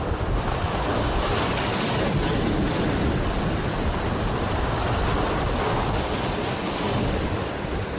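Sea waves washing against the rocks of a breakwater, with wind buffeting the microphone. The wash swells about one and a half seconds in and again, more softly, around five and a half seconds in.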